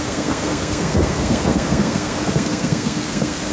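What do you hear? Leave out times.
Steady rain with rumbling thunder.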